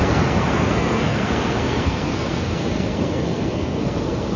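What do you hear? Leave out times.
Ocean surf breaking and washing up a sandy beach.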